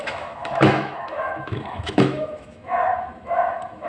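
Pliers snapping sharply twice, about a second in and again a second later, as a thin supply wire is cut and its end stripped, with softer handling noise between.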